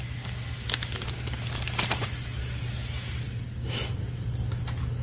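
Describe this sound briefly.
Small steel suspension hardware (bolts, nuts and washers) clinking and tapping as it is picked up, set down and fitted into an upper control arm's bushings, in many scattered short clicks over a steady low hum.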